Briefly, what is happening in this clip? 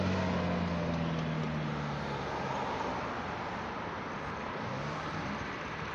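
Road traffic of cars and vans driving round a roundabout.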